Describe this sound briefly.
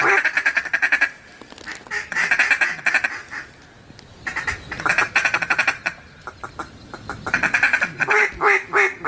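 Mallard-style duck calls blown hard in repeated runs of loud quacks and fast chuckling notes, sometimes overlapping, the hunters' calling to bring passing ducks in to the decoys.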